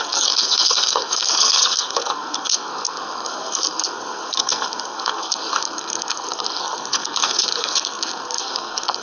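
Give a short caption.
Small birds feeding at a mesh peanut feeder: irregular pecking clicks and scrabbling at the net, with short rustling bursts from wings and feet.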